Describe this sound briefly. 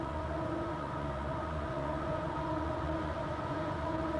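Conrail EMD SD60 diesel locomotives working hard upgrade on a loaded coal train, their turbocharged 16-cylinder two-stroke prime movers howling with a steady high whine over a deep pulsing rumble. The sound grows steadily louder.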